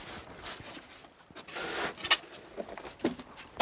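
Irregular knocks, scuffs and clatter of gear being handled on the deck of a small open fishing boat, with one loud sharp knock near the end.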